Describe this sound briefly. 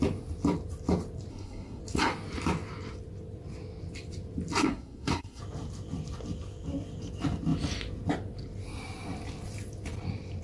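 Kitchen knife cutting a sole on a wooden cutting board.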